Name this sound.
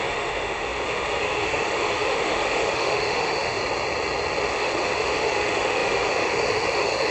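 shortwave radio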